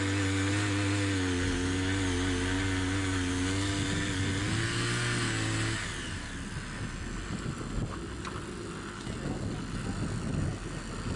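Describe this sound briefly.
The 43cc engine of a small CY50 power tiller runs at high throttle with a steady, slightly wavering note.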